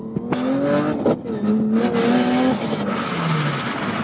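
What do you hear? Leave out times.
Nissan Skyline drift car heard from inside the cabin.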